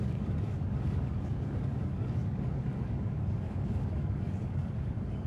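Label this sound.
car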